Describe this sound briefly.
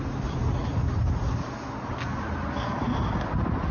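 Wind on the phone's microphone outdoors: a low, uneven rumble with a faint hiss above it.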